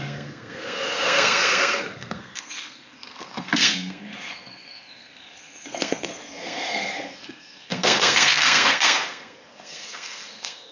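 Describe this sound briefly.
Household handling sounds: objects knocked and shifted on a desk as a laptop is moved, with sharp knocks and stretches of rustling and scraping.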